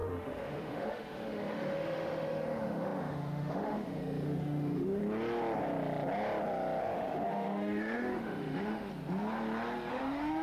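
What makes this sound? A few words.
car engine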